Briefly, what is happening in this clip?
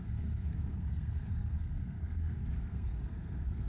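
Outdoor city park ambience: a steady low rumble of traffic.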